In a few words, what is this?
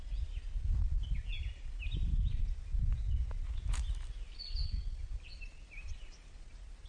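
birds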